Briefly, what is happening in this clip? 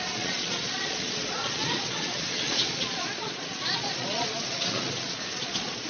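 Several men's voices calling and chattering over a loud, steady hiss.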